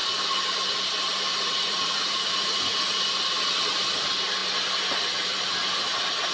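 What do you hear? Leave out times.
Vertical band saw running steadily while cutting pine: a constant hum with the hiss of the blade sawing through the wood.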